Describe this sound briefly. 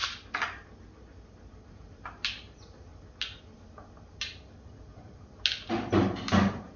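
Wooden pegs and covers of a wooden dog puzzle board knocking and clicking as they are lifted and set back in place to hide treats. Scattered single knocks.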